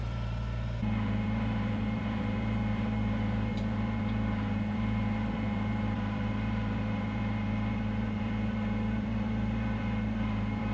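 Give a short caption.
Compact loader tractor's engine running steadily, its pitch jumping abruptly to a new steady speed a few times.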